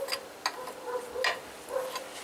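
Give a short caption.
Irregular metallic clicks and clinks as an oil pressure sensor is screwed into the oil filter adapter.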